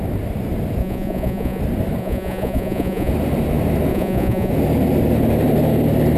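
Wind rushing over a GoPro camera's microphone on a bicycle moving at speed, with the rumble of tyres rolling on asphalt. The noise is steady and swells louder over the last couple of seconds.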